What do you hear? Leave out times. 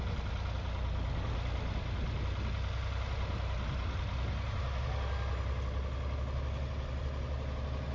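Ford County 4000 Four tractor's 3.3-litre three-cylinder diesel engine running steadily while pulling a mounted two-furrow plough.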